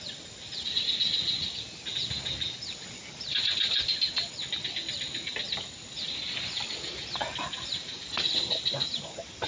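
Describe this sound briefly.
Wild insects and birds calling.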